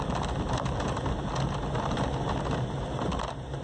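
Car driving slowly over a potholed dirt road, heard from inside the cabin: a steady low rumble of engine and tyres with scattered knocks and rattles as the car hits bumps.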